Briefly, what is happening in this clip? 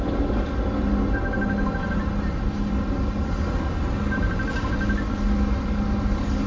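Steady hum of a running vehicle engine, with a low even drone and rumble.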